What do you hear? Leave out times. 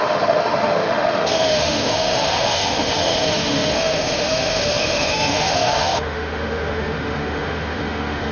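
Stone-working power tools running on granite.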